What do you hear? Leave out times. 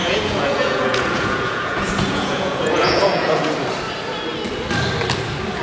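Futsal being played on an indoor hard court: the ball is kicked and bounces off the floor again and again while players call out to each other, all echoing in a large sports hall.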